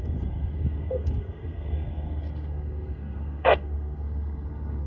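Steady low background hum with faint hiss during a pause in the radio traffic. There is one short, sharp click about two-thirds of the way through.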